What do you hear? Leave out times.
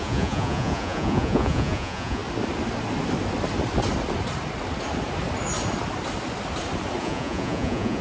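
City street ambience: steady traffic noise from cars and taxis on the street, with some wind on the microphone.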